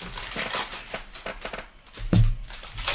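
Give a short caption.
Hockey card pack wrappers crinkling and tearing as packs are opened, with the cards rustling as they are handled.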